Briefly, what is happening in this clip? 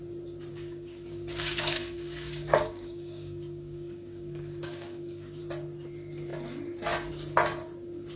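Black spatula with a wooden handle scraping and tapping on a foil-lined baking tray, with the aluminium foil crinkling, in irregular short strokes as roasted peppers are lifted off it. A steady low hum runs underneath.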